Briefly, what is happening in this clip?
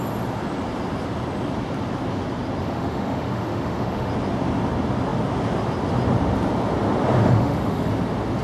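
Steady low rumble of distant road traffic.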